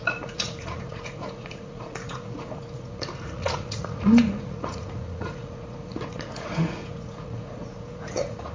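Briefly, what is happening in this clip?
Instant ramyeon noodles being slurped from bowls of soup.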